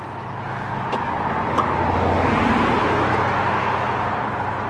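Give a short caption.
A car going by: tyre and engine noise that swells to a peak and eases off.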